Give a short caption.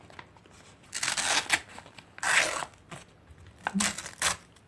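A paper envelope being slit open with a small knife.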